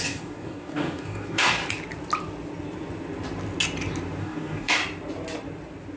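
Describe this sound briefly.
Eggs being tapped and cracked against a nonstick wok and broken open over hot oil: several sharp knocks and cracks.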